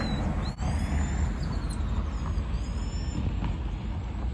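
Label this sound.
animal calls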